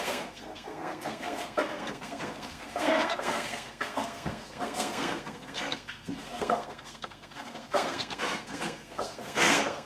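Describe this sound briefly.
Havanese puppies playing and wrestling on a tile floor: irregular clicking and scrabbling of claws on the tiles and knocks of toys, with a few short puppy yips and growls now and then.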